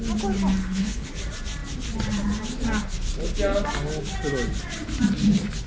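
Fingers scratching a cat's chin fur right against the microphone: a fast, steady scratchy rubbing.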